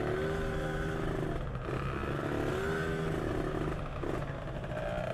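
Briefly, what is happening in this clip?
Motorcycle engines running in slow town traffic, heard from on the rider's own bike, the engine pitch rising and falling as the riders throttle on and off.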